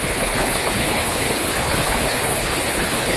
Sanxia District, New Taipei City - Stream